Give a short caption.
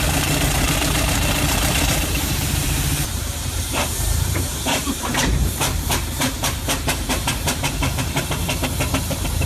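Steam traction engine running as it tows, a steady rumble with hiss of steam.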